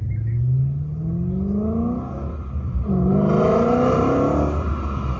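BMW E92 M3's V8, breathing through a Remus exhaust with an X-pipe and added resonators, accelerating hard toward the listener. The pitch climbs, drops at an upshift about two and a half seconds in, then climbs again as it gets louder.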